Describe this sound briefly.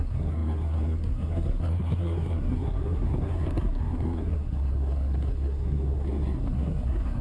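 Steady low rumble of a moving car's engine and tyres, heard from inside the cabin.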